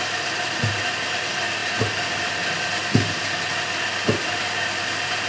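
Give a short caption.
Steady machine hum with a constant whine.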